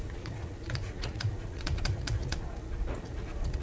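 Light, irregular clicks and taps of a stylus writing on a pen tablet, over a faint low hum.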